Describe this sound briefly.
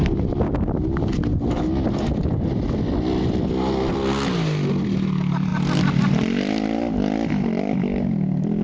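Polaris RZR XP 900 side-by-side's twin-cylinder engine revving hard, its pitch rising and falling again and again as the vehicle is driven fast along a dirt trail.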